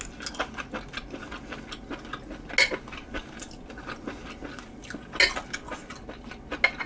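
Close-miked chewing and wet mouth sounds, with a metal fork clinking sharply against the dishes three times, about three, five and a half, and seven seconds in.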